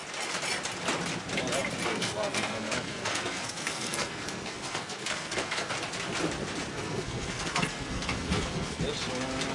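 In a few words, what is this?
rain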